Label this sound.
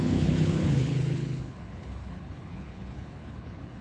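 traffic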